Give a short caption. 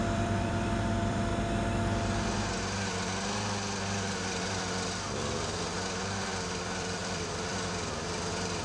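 Engines of fire-service equipment at a building fire running steadily.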